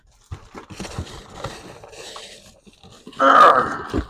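Rustling and crinkling of cardboard, tissue paper and plastic wrapping as a heavy item is handled inside its shipping box. Near the end comes a short, louder pitched sound, like a grunt of effort.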